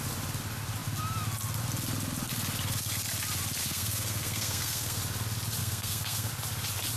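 A small engine idling, a steady low rumble with a fast even pulse, with a few faint short squeaks over it.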